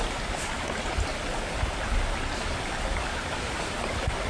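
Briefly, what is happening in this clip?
Steady outdoor rushing background noise with a low wind rumble on the microphone that swells and falls. A few faint knocks from knife and bowl work on wooden boards.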